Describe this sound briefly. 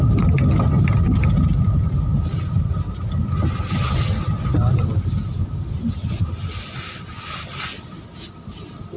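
Inside a car's cabin, the car drives slowly over a bumpy, unpaved sandy track: a low engine-and-tyre rumble with knocks and rattles as the body jolts.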